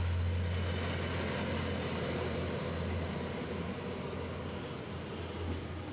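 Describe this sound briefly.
Arriva GTW diesel multiple unit passing over the level crossing.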